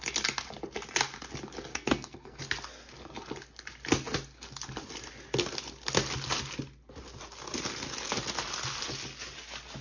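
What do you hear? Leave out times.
Clear plastic shrink-wrap being torn and peeled off a cardboard box, crinkling and crackling in many short, irregular bursts.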